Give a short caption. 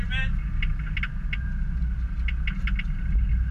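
Steady low rumble of a sportfishing boat's engines running.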